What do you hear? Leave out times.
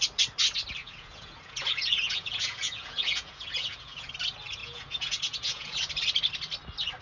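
A flock of budgerigars chattering, with many overlapping squawks and chirps that keep going without pause.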